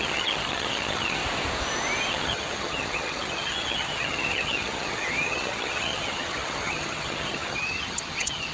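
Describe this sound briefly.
Many birds chirping and twittering in short rising and falling calls over a steady background hiss.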